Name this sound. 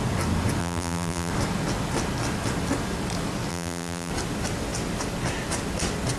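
ticking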